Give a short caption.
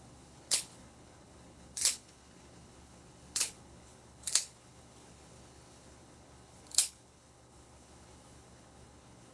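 Dog nail clippers snipping a miniature poodle's nails.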